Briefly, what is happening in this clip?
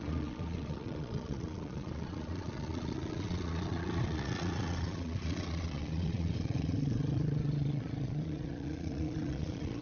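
Passenger train passing close by.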